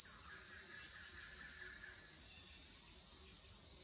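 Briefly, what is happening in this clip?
Insects droning in a steady, high-pitched chorus.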